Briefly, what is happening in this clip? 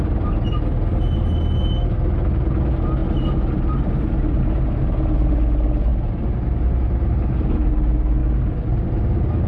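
Universal 650 tractor's diesel engine running steadily, with a couple of clicks and a few brief high squeaks.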